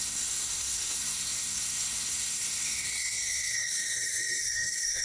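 Air rushing out of a tire's open valve stem once the corroded valve core has been unscrewed, deflating the tire: a steady, loud hiss, joined about two seconds in by a whistle that drops slightly in pitch and then holds.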